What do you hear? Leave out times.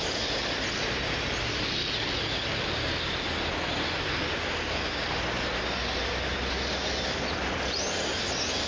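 Brushless electric motor of a Kyosho Scorpion XXL RC buggy, driven by a VESC on 6S, whining up and down in pitch as the car accelerates and slows.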